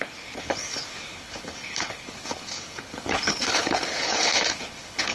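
Rigid plastic packaging being handled: scattered small clicks and rustles, busier partway through, with a couple of short high squeaks.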